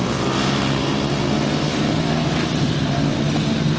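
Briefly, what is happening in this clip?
A pack of 500cc grasstrack racing sidecar outfits at full throttle, several engines howling together with their notes rising and falling as they slide through the bend and pass by.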